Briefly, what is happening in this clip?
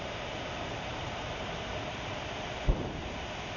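General Electric J79 jet engine on a jet-powered semi truck running with a steady loud hiss.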